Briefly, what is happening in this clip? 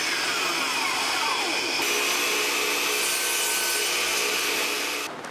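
Benchtop table saw running and cutting a thin strip of wood to size, a steady loud whine of blade and motor.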